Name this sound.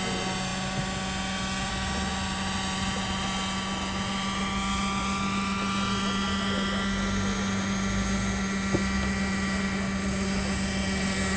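RC helicopter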